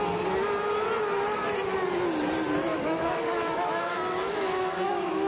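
Racing car engines running hard on a dirt circuit, their note rising and falling as the cars accelerate and lift through the bends.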